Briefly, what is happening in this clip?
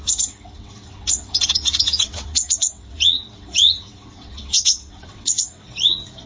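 Caged male purple-throated sunbird ('kolibri ninja') singing non-stop: rapid, thin, high chirps and twittering phrases, with a few longer stretches of dense twittering.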